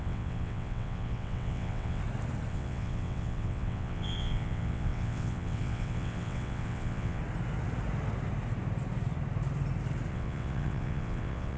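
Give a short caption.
Road traffic: diesel trucks loaded with sugar cane, motorcycles and cars running and passing steadily.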